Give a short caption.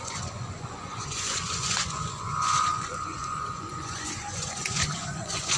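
Footsteps crunching through dry leaves and undergrowth, with irregular crackles and a few sharper snaps.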